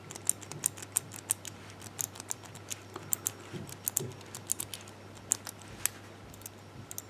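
Number wheels of a Burg Wächter four-wheel combination padlock clicking as they are turned one number at a time while the shackle is pulled, a faint run of small, sharp, irregular clicks; the turning is feeling for the wheel that binds, to decode the combination past its false gates.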